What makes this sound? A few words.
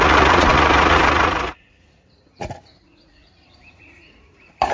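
toy motor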